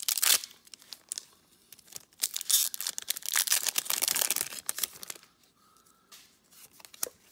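Foil wrapper of a Pokémon card booster pack being torn open and crinkled: a short spell of tearing at the start, then a longer rustling tear of about three seconds, followed by a few faint clicks of handling.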